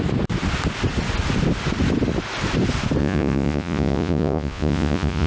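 Wind buffeting the microphone, an uneven gusty rumble with constant flutter.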